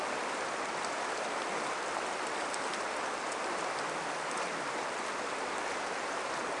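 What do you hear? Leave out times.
A river rushing steadily over riffles, an even hiss of moving water.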